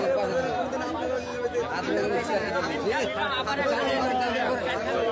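Several people talking at once in overlapping, indistinct market chatter.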